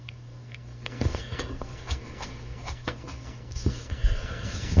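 Rustling and soft clicks of a person shifting and moving his arms close to the microphone, clothing and hands brushing, starting about a second in and busiest near the end. A steady low hum runs underneath.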